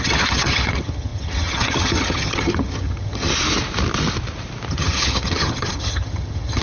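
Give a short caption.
A folded paper instruction leaflet rustling and crinkling as it is handled and unfolded, in irregular bursts with a few sharp crackles.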